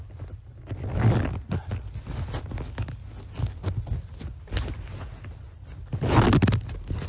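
Fabric of a bee suit rustling as its attached veil is zipped up at the neck, with irregular small clicks and scrapes and a louder rasping stretch near the end.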